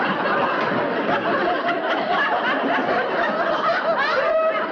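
Studio audience laughing, a dense crowd of voices that keeps going at a steady level.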